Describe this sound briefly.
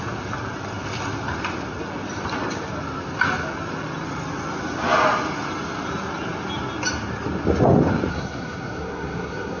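Demolition by an XCMG excavator tearing down a timber and corrugated-metal roof.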